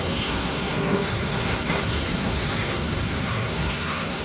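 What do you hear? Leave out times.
Continuous metalworking factory noise: machinery running with a steady hum under a rough rasping, sawing-like noise.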